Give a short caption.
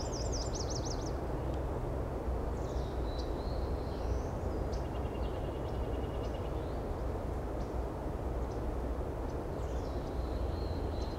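Small songbirds calling and trilling off and on in short high-pitched phrases over a steady, faint outdoor background hiss.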